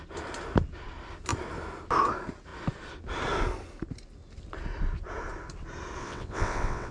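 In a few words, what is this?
breathing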